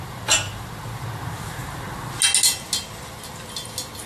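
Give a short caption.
Sharp metallic clinks and clicks of a spanner and small wire connectors being handled.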